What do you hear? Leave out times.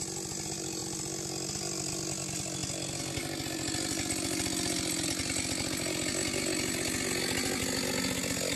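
Chainsaw engine running steadily.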